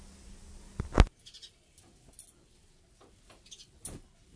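Cotton kantha quilts rustling as they are handled and shaken out, with one loud thump a little over half a second in. Faint rustling and a softer thump follow, with a few brief faint high chirps.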